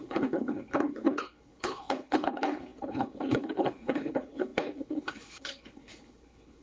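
Screwdriver turning the adjustment screw of a steel concealed cabinet hinge to reset the door's alignment: a dense run of short scraping clicks and rubs that stops about five and a half seconds in.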